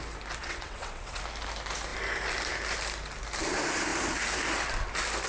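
Handling noise as laptops and packaging are moved about: faint clicks and rustling, with a louder stretch of rustling about three and a half seconds in that lasts about a second.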